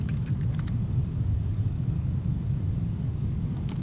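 Computer keyboard keys tapped in a quick run of clicks during the first second, with one more click near the end, over a steady low room hum.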